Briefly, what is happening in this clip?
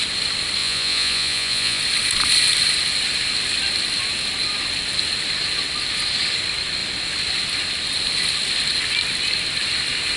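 River rapids rushing and sloshing around a whitewater kayak close to the camera, a steady hiss of moving water.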